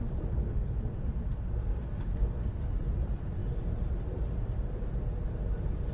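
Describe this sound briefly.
Lastochka electric train running at speed, heard inside the passenger car: a steady low rumble of wheels and running gear on the rails, with scattered faint ticks.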